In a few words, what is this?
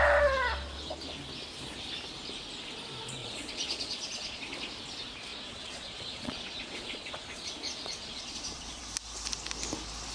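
rooster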